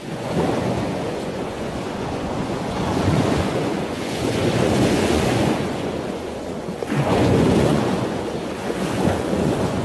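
Ocean surf: waves washing in and drawing back in slow swells, fading in from silence at the start.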